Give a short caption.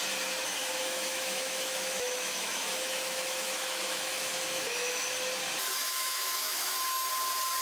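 A TEXUM TVC-30 1800-watt wet and dry canister vacuum cleaner starts up with a rising whine and runs steadily while vacuuming debris off a wooden floor.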